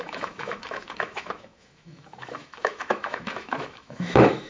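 Shaker of protein shake being shaken by hand: rapid sloshing and rattling strokes that pause briefly about two seconds in, then start again, followed by one loud knock near the end.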